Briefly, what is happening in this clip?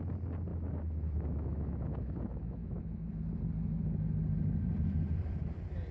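Motorboat running fast across a lake: a steady rush of wind on the microphone and hull spray over the engine's low hum.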